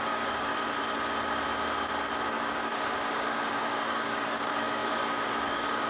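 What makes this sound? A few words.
hum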